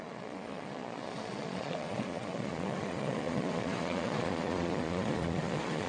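BR Class 165 Networker Turbo diesel multiple unit approaching and running beneath, its underfloor diesel engines and wheels on the rails growing steadily louder. It is loudest about four and a half to five and a half seconds in.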